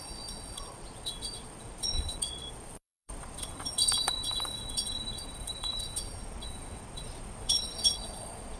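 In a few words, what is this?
chimes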